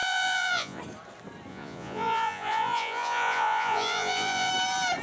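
Spectators yelling long, drawn-out cheers for a runner in a track race, each call held high and steady. One held yell comes right at the start, several voices overlap in the middle, and another long yell comes near the end.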